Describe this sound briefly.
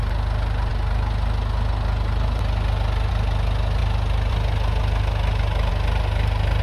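Farm tractor engine running steadily under load while pulling a row hipper, growing gradually louder.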